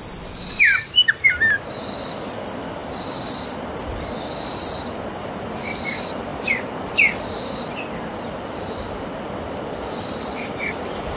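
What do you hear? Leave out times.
Summer meadow ambience: birds chirping in short calls throughout over a soft steady background hiss.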